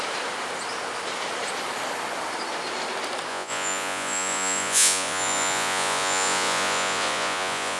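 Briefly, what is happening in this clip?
Steady rumble and rail noise of GO Transit commuter trains on the tracks below.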